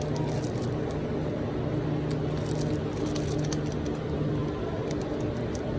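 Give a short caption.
Steady low hum of a running vehicle, one even droning tone with faint scattered ticks over it.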